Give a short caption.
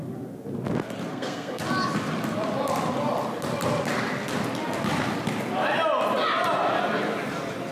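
A basketball bouncing on a hard gym floor amid shouting from players and spectators, echoing in the hall.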